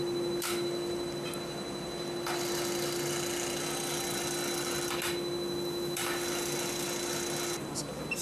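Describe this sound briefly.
A steady low machine hum that drops out briefly a few times.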